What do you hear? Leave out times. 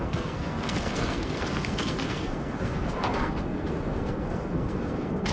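Steady low rumble of wind on the microphone.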